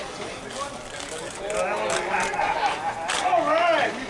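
People talking in the background, unclear words, growing louder in the second half, with a sharp click near the end.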